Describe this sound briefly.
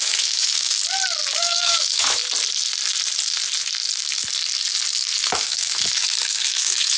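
Beef rump roast searing in a hot frying pan: a steady fat sizzle, with a few light clicks scattered through.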